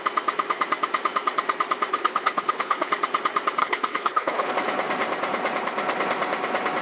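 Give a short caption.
Rapid, steady hammering of a Hammerhead 8-inch pneumatic pipe-bursting impactor, along with the running engine of a Ditch Witch JT2720 directional drill pulling it through the old sewer line.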